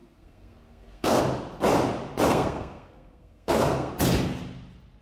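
Five suppressed shots from an M16 rifle, each a sharp report that trails off: three in quick succession about half a second apart, then after a short pause two more.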